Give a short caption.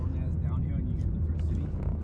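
Steady low drone of road and engine noise inside the cabin of a moving car.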